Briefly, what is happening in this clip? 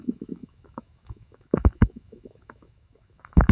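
Bowel sounds from a person's large intestine.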